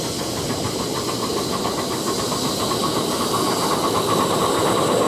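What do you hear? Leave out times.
A 10¼-inch gauge 4-8-4 miniature steam locomotive hauling a short set of passenger coaches approaches, passes close by and draws away.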